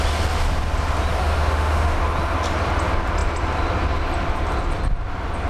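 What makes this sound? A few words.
diesel locomotive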